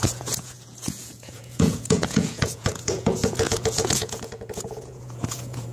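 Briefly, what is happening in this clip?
Basketball bouncing on a hardwood floor close by: sharp thuds in uneven runs, some quick and close together, others single and loud. A steady low hum runs underneath.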